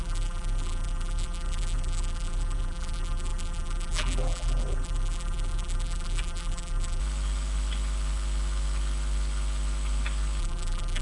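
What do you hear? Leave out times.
Steady low electrical mains hum from the recording setup, with sparse faint clicks of computer keyboard keys as Urdu text is typed slowly.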